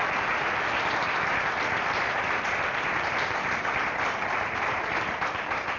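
Audience applauding, a dense, steady clapping of many hands that eases slightly near the end.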